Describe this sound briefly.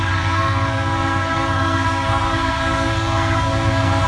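Diesel freight locomotive's air horn sounding long steady blasts over the low rumble of its engine.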